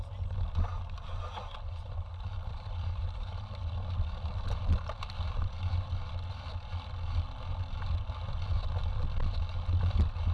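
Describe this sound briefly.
Wind buffeting and rough rumble on a camera microphone riding along on a mountain bike during a cross-country race, loud and continuous with a deep low rumble.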